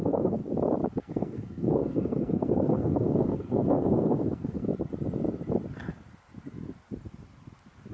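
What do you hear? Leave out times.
Wind buffeting the camera's microphone.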